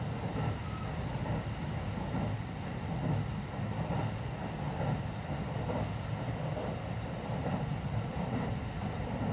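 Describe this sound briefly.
Steady running noise of the Rapid Marine Liner electric train, heard inside the passenger carriage: a dense, even rumble of wheels on rail.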